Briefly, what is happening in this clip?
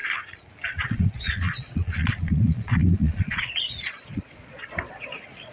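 Birds chirping in short, high calls over a steady high hiss.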